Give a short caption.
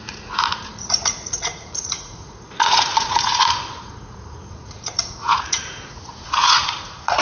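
Zinc granules clattering in a plastic tub and against a metal spatula as they are scooped out and tipped into a glass boiling tube.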